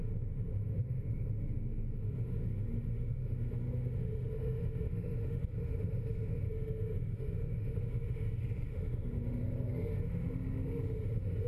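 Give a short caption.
Porsche Boxster S flat-six engine heard from inside the cabin at track speed. Its pitch rises and falls repeatedly as it revs up and comes off the throttle, over a steady low rumble.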